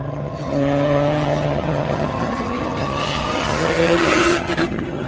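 Completely unsilenced 6.0-litre V12 of the Aston Martin V12 Zagato race car accelerating hard, its pitch climbing in two rising sweeps. It is loudest just before it cuts off suddenly near the end.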